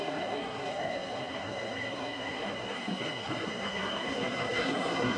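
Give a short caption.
London Overground Class 378 electric multiple unit running into the platform and slowing to a stop: wheel and brake squeal held as a steady high-pitched tone over the rumble of the carriages.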